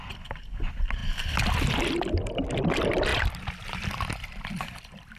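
A sit-on-top kayak capsizing with its paddler going into the water: a loud splash about one and a half seconds in, lasting a couple of seconds, then water sloshing and gurgling around the head-mounted camera.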